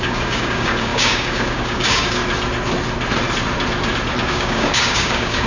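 Steady low mechanical hum of a pipeline milking system's vacuum pump running, with a few short hissing surges.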